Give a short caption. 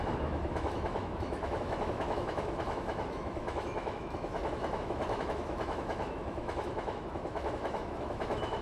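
Passenger train passing a level crossing.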